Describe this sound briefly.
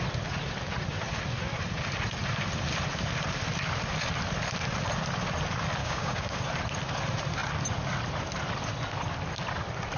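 Hoofbeats of several racehorses galloping on a dirt track, a rapid drumming of strikes. It is loudest early as they pass and fades as they move away.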